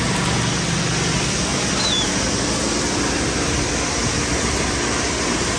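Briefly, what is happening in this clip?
Steady machine hum with a low rumble.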